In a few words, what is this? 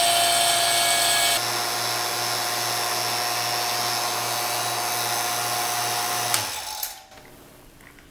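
vacuum pump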